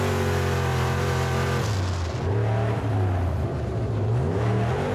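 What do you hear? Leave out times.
Two off-road race cars' engines at full throttle in a drag run, one a monster buggy on nitrous, revving hard with the pitch climbing and falling again and again through the gears.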